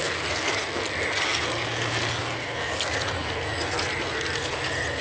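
Axial Ryft RBX10 1/10-scale electric RC rock bouncer's drivetrain whining steadily as it crawls over river rocks, with a few sharp clicks of the wheels and chassis knocking on stone.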